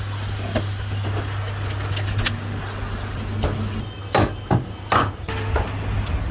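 Work on parts during a motorcycle restoration: scattered light clicks and taps, then three sharp knocks in quick succession about four seconds in, over a steady low hum.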